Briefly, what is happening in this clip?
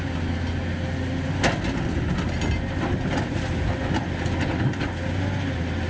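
Hydraulic crawler excavator's diesel engine running steadily under digging load, with scattered clanks and knocks as the steel bucket scrapes into rocky dirt.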